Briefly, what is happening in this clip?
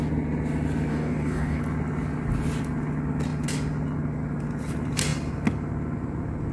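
A steady low mechanical hum that fades slightly, with a few short, light clicks scattered through it.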